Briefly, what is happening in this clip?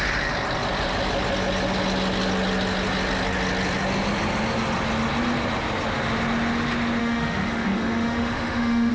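A large crane carrier's diesel engine cranking with rapid even clicks.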